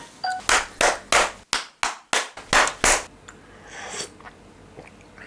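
A quick run of about nine sharp claps or knocks, roughly three a second, lasting about two and a half seconds, then only faint low sounds.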